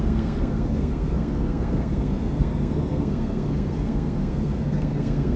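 Steady low rumble with a faint hiss above it, unchanging throughout.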